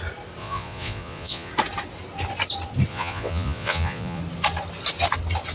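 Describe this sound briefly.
Wild birds chirping: many short, high chirps and call notes scattered throughout, faint against a quiet background.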